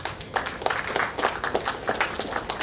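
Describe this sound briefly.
Audience applauding.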